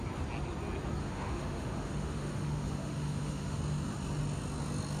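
Steady low hum of vending machine cooling units over a constant background rush, the drone growing stronger about two seconds in as the machines come close.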